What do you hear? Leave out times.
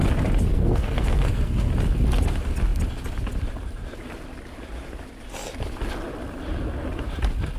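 Wind rushing over the camera microphone as a Giant Trance Advanced mountain bike descends a dirt trail fast, with knobby tyres rumbling and the bike clattering sharply over rocks and roots.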